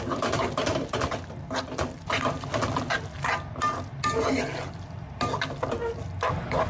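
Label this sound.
clicking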